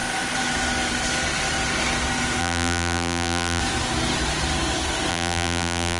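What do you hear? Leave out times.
iRobot Roomba s9 robot vacuum running on its low power setting, cleaning a hardwood floor: a steady whir of its suction motor and brushes with a faint high whine.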